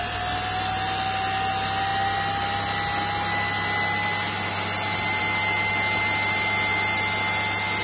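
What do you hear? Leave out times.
High-current brushed DC motor running up to speed on a test bench.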